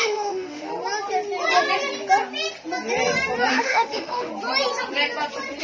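Chatter of several voices talking over one another, some of them high-pitched, with no clear words.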